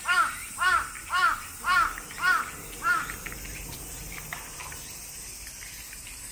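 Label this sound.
crow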